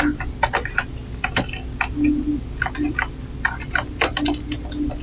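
Typing on a computer keyboard: scattered, irregular light key clicks.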